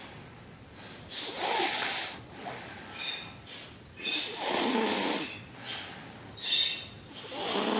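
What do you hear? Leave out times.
A young child snoring heavily, like a grown-up.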